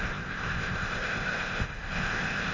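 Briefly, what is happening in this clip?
Chevrolet Camaro 1LE at track speed, heard from a camera mounted on the car: steady wind rush and road roar, with the engine running underneath and a few brief changes in engine pitch.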